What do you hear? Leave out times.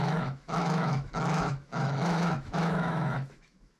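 Small dog growling in repeated bursts while tugging on a leash held in its mouth, in play.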